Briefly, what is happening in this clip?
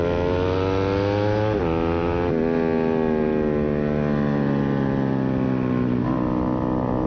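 A 150cc single-cylinder sport bike engine heard from an onboard camera at racing speed. Its pitch climbs as it accelerates and drops sharply when the throttle is closed for the corners, several times over. Wind buffets the microphone throughout.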